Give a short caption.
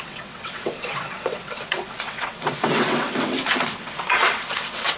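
Breakfast-table sounds: spoons, cups and glasses clicking and clinking against dishes and the table, liquid being poured, and newspaper pages rustling.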